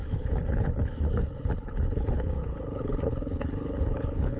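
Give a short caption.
Dirt bike engine running, its pitch rising and falling with the throttle over a heavy low rumble.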